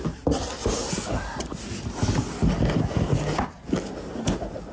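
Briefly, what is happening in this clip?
Cardboard shipping case being opened by hand: flaps scraping and folding back.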